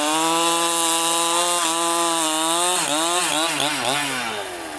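Large petrol chainsaw revved up to full throttle and held there, cutting wood. About three seconds in, the engine speed wavers up and down several times, then drops back toward idle near the end.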